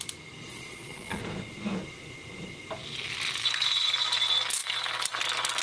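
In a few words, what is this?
frying egg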